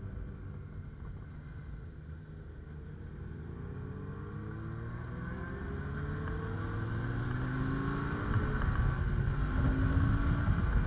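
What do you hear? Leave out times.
Suzuki V-Strom 650 XT's V-twin engine under way, its pitch rising again and again as it pulls up through the gears.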